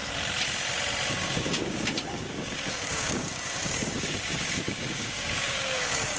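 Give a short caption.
John Deere 3520 compact tractor's diesel engine running steadily while the stuck four-wheel-drive tractor is worked on boards laid across a trench.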